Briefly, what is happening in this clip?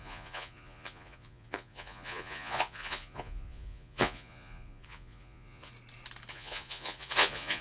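Foil trading-card pack wrapper being torn open and crinkled, with cards sliding and shuffling in the hands.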